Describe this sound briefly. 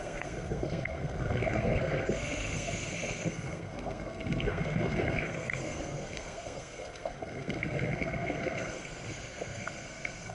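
Scuba breathing through a regulator underwater.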